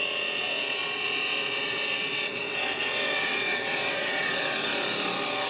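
Carbide cup cutter on a woodturning tool cutting a spinning ash blank on a lathe at about 2000 rpm: a steady, even hiss as shavings peel off, with a faint tone that slowly falls in pitch. It is a continuous sweep cut from the rim toward the centre.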